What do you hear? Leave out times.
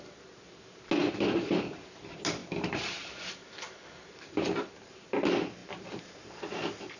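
Knipex snap ring pliers and a chrome ratchet clinking and tapping against each other and the table as the tools are handled and set down. The clicks come in scattered bunches.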